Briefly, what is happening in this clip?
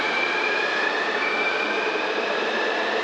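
Hitachi Rail Italy-built driverless metro trains of the Circular Line running through the station. There is a high electric whine from the traction equipment, made of several tones.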